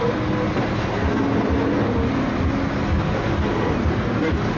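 Jeep Wrangler crawling slowly over a rocky trail: steady engine and road noise, with low thumps about twice a second.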